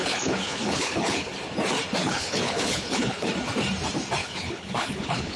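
Passenger train running on the rails, its coach wheels clattering over the track in a loud, continuous rattle of knocks.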